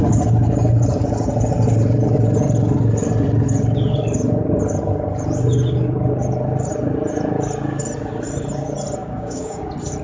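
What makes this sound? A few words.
sparrow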